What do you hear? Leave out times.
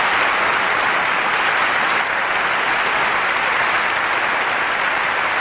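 Concert audience applauding.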